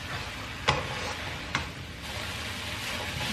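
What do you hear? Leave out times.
Spaghetti with beef sizzling in a wok as a wooden spatula stirs and tosses it, frying in little oil until it dries out.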